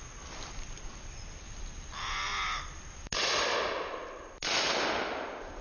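A corvid calls twice, then two shotgun shots go off just over a second apart, each ringing away through the trees.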